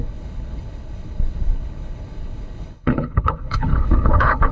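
Steady rushing of wind on the microphone, then from about three seconds in a cluster of sharp clicks and light metallic rattles as the landed black bass and its metal spinnerbait are handled on the line.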